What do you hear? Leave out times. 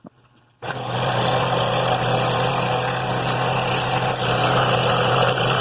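Scroll saw running steadily, its reciprocating blade cutting through walnut, with a constant low hum under the cutting noise.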